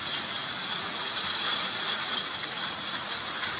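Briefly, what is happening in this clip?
Bottling-line noise: glass infusion bottles clinking and knocking together as they crowd along a slat-chain conveyor, over a steady machine hum with a high whine.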